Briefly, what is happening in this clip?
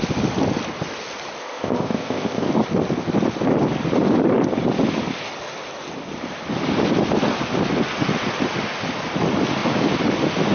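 Wind gusting on the microphone in irregular swells, over the wash of sea waves breaking on rocks.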